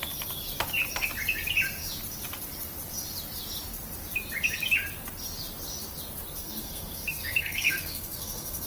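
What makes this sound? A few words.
bird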